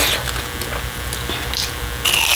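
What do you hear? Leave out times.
Close-miked eating of crunchy fried chicken skin: crisp bites and crunchy chewing, with a steady low hum underneath.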